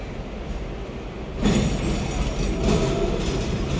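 Hong Kong double-decker tram running, heard from on board: a steady low rumble, then about a second and a half in the steel wheel-on-rail noise suddenly gets louder as it crosses a junction of branching tracks.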